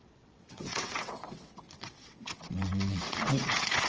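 Sheets of paper rustling and crackling as they are handled and slid about, loudest near the end, with a brief low murmur of a man's voice about three seconds in.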